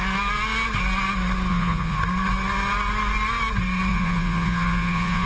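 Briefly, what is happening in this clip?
KZ2 shifter kart's 125 cc two-stroke engine at racing speed, its pitch climbing and falling back again and again as the kart accelerates down straights and slows for corners.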